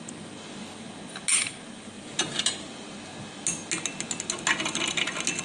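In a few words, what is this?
stirring rod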